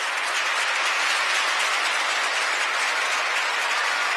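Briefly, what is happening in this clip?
Spectators applauding, a dense and steady clapping of many hands.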